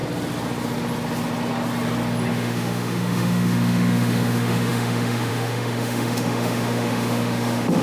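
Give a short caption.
Fishing boat's engine running with a steady low hum, its level rising and falling slightly.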